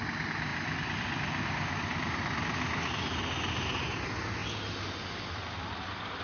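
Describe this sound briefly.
Heavy trucks' diesel engines running as the trucks roll slowly past one after another, a steady low rumble with tyre and road noise.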